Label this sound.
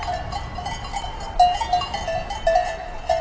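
cowbell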